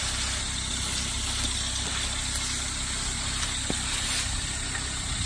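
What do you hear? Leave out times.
Terios 4x4's engine running at low revs as the small off-road SUV crawls slowly down into a rut on a dirt track. It is a steady low hum.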